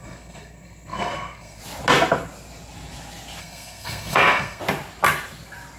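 Kitchen knife knocking against a plastic cutting board as a lemon is cut in half: a few short, sharp knocks, the loudest about four seconds in.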